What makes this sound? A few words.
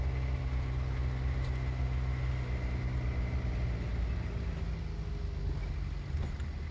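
car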